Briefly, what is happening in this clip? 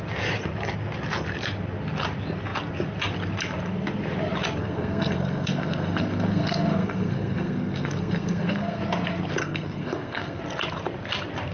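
Close-up mouth sounds of a person eating fish and rice: soft chewing with frequent small wet clicks and smacks, now and then a light crunch.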